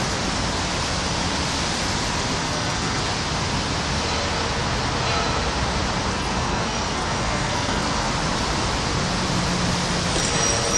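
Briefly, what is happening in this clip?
Steady rain with traffic passing on a wet street, a constant even hiss.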